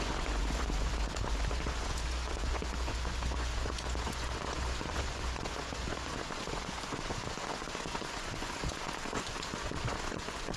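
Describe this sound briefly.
Steady rain with many close raindrop hits throughout.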